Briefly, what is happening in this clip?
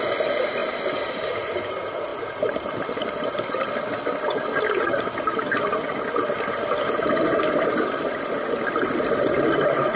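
Underwater sound on a scuba diver's camera.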